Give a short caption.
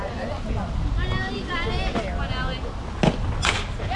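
Voices chatting at a softball game.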